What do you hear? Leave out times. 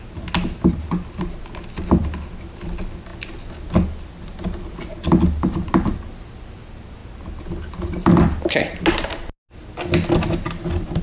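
Scattered small clicks and taps of a coated wire rudder cable and fingers working against a kayak's plastic deck cover plate.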